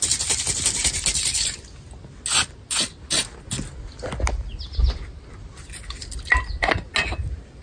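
Ballistol aerosol can spraying onto powder-fouled revolver parts: one hiss of about a second and a half, then several short bursts. A few light clicks follow near the end.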